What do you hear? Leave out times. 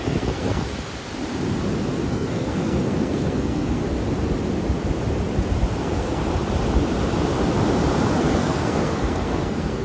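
Ocean surf breaking on a sandy beach, a continuous wash of waves.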